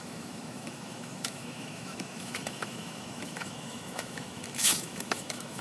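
Scattered soft smacks and clicks of baseballs caught in bare hands and dropped onto infield dirt during a catcher's soft-hands drill, about one every second. The loudest smack comes about four and a half seconds in.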